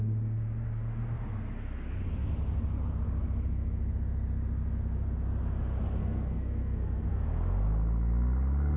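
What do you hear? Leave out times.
Turbocharged 2.0-litre four-cylinder of a 2019 Volvo V40 T5 through a Polestar exhaust, heard close at the rear of the car. It runs at a steady low drone.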